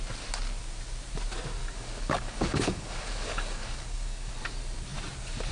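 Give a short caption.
Baseball caps being handled and stacked: soft fabric rustles and a few light taps.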